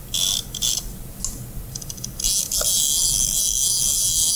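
Hand-held wireless CNC handwheel pendant (XHC-WHB04B-4) being worked: a few short clicks in the first second and a half, then a dense, continuous run of clicking for the last two seconds as its detented dial is turned to jog an axis.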